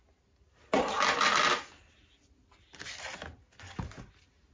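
A tub of lightweight spackle and other craft supplies being handled: a loud clattering rattle lasting about a second, then softer rustling and a couple of short knocks near the end.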